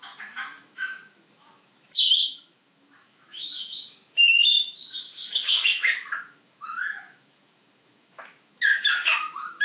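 African grey parrot chattering in short bursts of mixed calls, with gaps between them. It starts with soft babbling, then gives a loud high call about two seconds in, a longer string of calls around four and a half to five and a half seconds in, and another loud burst near the end.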